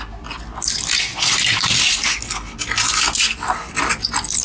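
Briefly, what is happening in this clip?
Close-up biting and chewing of a block of frozen red drink slush ice: dense, crisp crunching and crackling.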